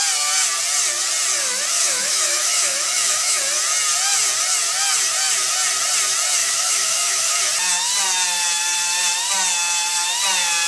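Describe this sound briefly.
Angle grinder grinding down a MIG weld on a steel car body panel, a whine over harsh hiss whose pitch wavers as it is pressed into the metal.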